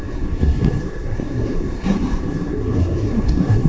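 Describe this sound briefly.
Southern Class 377 Electrostar electric multiple unit running along the line, heard from inside the carriage. A low rumble of wheels on rail swells and eases, with a thin steady high tone above it.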